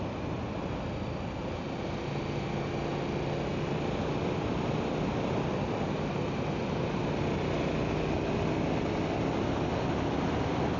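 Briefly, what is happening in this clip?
Motorcycle riding at about 50 mph: steady wind rush over the mounted camera's microphone, with the engine's hum underneath, its pitch drifting up and down a little.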